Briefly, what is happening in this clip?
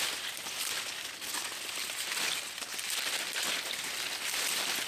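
Stiff yucca leaves being pulled and torn off a young yucca's stem by hand, a string of irregular crackling and rustling rips, as the lower leaves are stripped from the pup.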